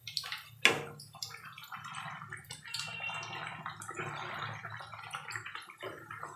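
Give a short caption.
Malpua deep-frying in hot oil, the oil sizzling and bubbling, with clicks and scrapes of a slotted steel spoon against the pan.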